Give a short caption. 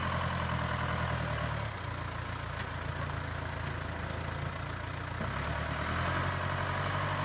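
Case 580K backhoe's four-cylinder diesel engine running, its speed rising and dropping back several times. A single sharp click comes late on.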